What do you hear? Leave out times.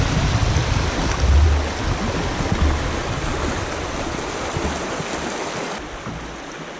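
Shallow river riffle, water rushing steadily over rocks.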